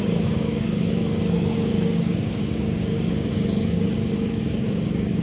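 Steady low drone of a running engine, unbroken and even in level, with a few short high chirps over it.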